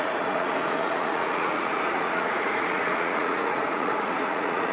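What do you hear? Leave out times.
Jet airliners' engines during landings, a loud steady rushing noise.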